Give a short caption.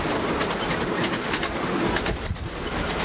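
Rumble and rattling clatter of a moving vehicle, heard from on board, with many quick clicks over a steady noise.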